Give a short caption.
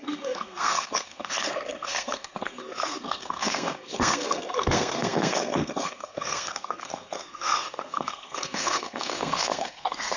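A pug licking out a plastic dessert cup: a quiet, irregular run of quick wet licks and mouth smacks, its tongue clicking against the plastic.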